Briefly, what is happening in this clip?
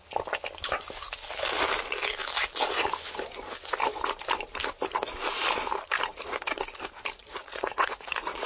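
A person biting into and chewing a thick piece of seared meat with a browned crust, close to the microphone.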